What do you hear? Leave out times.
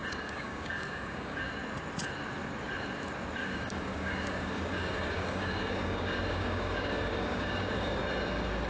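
A diesel-hauled commuter train with bi-level coaches approaches and grows steadily louder.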